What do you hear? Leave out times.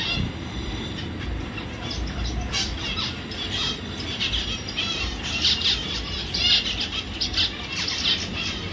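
Zebra finches chirping: a steady run of short, high calls, some in quick clusters.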